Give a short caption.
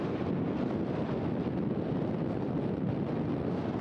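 Wind buffeting the microphone in a steady rumble, over a baggage tug towing loaded cargo dollies past.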